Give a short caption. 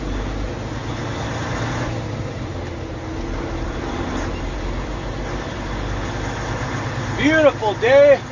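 A semi truck's diesel engine running in the cab as a steady low drone.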